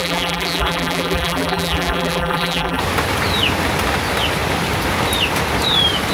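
A bird chirping: a string of short, falling chirps repeated every half second or so, over a steady background hiss.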